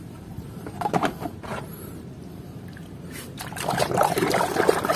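A hand swishing and splashing water in a plastic tub while scrubbing a muddy toy: a few small splashes about a second in, then continuous sloshing and splashing from a little past halfway.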